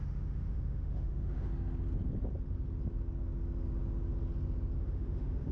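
Vacuum truck's engine and vacuum pump running steadily, a low even drone with a hum, working the suction hose laid in the pad water.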